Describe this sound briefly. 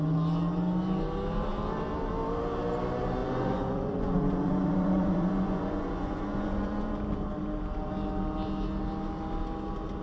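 Subaru Vivio's small four-cylinder engine heard from inside the cabin, running hard at racing pace. The revs climb in long rising sweeps and drop back sharply a few times, as at gear changes or lifts for corners.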